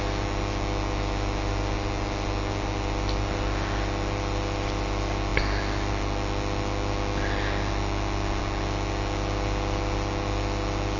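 Steady electrical mains hum with its overtones, unchanging throughout, and a faint click about five and a half seconds in.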